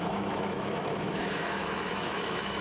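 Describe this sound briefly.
Bench drill press running, its bit boring a 5/8-inch hole through a wooden board: a steady motor hum.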